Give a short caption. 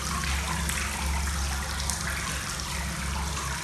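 Hot-spring water showering down through a rack of bamboo twigs and splashing into the bath pool below in many streams and drops: a steady, dense splashing, with a steady low rumble underneath.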